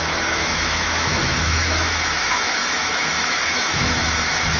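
Water running steadily into a bathtub from the tap or shower, an even rushing hiss, with a low hum underneath.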